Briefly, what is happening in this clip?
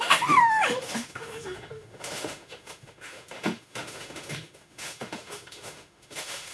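Wrapping paper crinkling and cardboard boxes rustling and scraping as wrapped presents are handled and packed into the boxes. A few short, high, whining sounds that glide downward come through.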